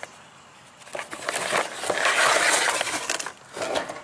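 Cardboard product box being handled and opened, a rustling, crinkling scrape of packaging starting about a second in. It fades briefly, then a louder rustle starts suddenly near the end.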